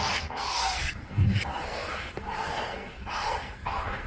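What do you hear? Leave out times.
Stylus tip scratching across a tablet screen in quick, repeated shading strokes.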